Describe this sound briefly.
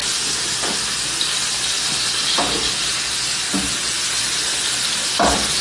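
Cod fillets frying in oil in a skillet, a steady sizzle, with a few light knocks scattered through it.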